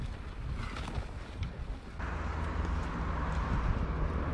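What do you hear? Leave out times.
Wind buffeting the microphone of a camera riding along on a mountain bike, with rolling rumble and scattered clicks and rattles.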